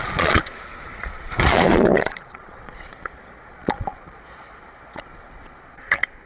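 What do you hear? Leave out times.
Waterfall pouring and splashing right onto the camera.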